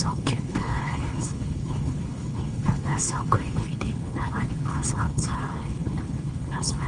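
A person whispering: several short phrases with sharp hissing s-sounds, too soft for the words to be made out.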